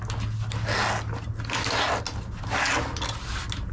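A sharp blade slicing through the surround of an 18-inch Sundown Audio NS.v4 subwoofer, cutting it free of the basket at its outer edge. It goes in several rasping strokes, roughly one a second, over a low steady hum.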